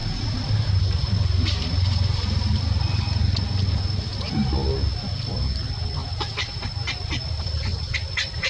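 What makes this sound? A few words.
baby monkey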